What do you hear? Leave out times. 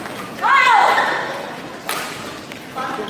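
Badminton rally in a sports hall: rapid racket strikes on the shuttlecock and footwork on the court. A few short loud shouts come through.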